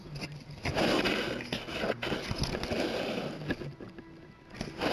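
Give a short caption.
Printed character cards being handled and swapped close to the microphone.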